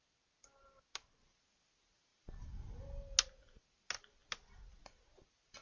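Scattered small clicks and taps of laptop parts and tools being handled on a workbench, with a short low hum about two seconds in.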